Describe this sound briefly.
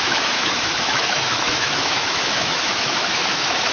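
Waterfall pouring into a pool: a steady, unbroken rush of falling water, more hiss than rumble.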